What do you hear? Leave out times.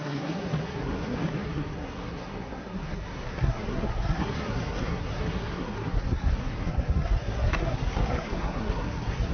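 Wind buffeting an action camera's microphone, with sea waves sloshing around an inflatable kayak.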